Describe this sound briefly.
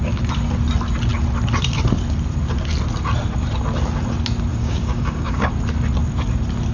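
Two dogs play-wrestling on grass: panting and scuffling, with a few sharp knocks along the way. A steady high insect drone runs underneath.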